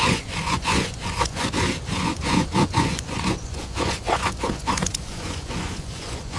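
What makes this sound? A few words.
wood scraping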